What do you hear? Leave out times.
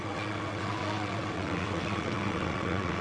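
An engine running steadily under a haze of noise.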